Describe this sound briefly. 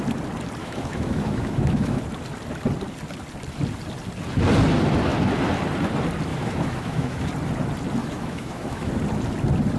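Thunder rumbling and fading.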